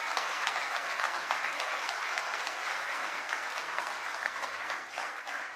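Congregation applauding: many people clapping steadily together.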